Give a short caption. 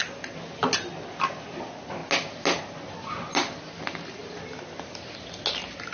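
Two eggs being cracked open into a bowl of grated potato: a series of sharp taps and cracks of eggshell, with fainter small clicks between them.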